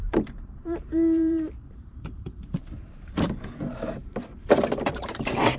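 Water sloshing and splashing in a plastic paddling pool as a child stands up in it, starting about four and a half seconds in, after a few scattered knocks and a brief held vocal tone about half a second in.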